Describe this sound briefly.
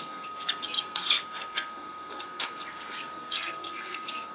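Budgerigar chattering.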